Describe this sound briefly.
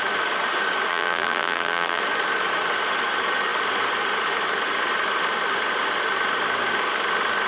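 Steady mechanical running noise with a constant high whine, unchanging throughout, and no game or crowd sounds.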